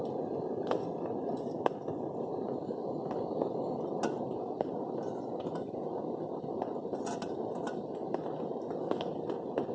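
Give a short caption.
Gas camping stove burner running with a steady rushing hiss under a kettle heating water to the boil, with scattered light clicks and taps.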